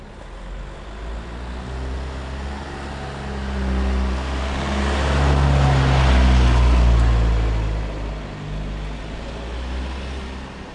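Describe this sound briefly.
A car drives past.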